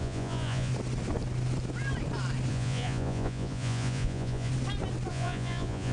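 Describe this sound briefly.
Pontoon boat's motor running steadily under way, a constant low drone, with wind buffeting the microphone.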